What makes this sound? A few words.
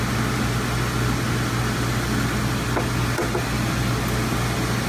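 screwdriver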